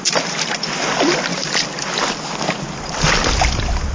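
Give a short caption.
River water splashing and sloshing as a landing net is plunged in and worked around a hooked Atlantic salmon at the surface.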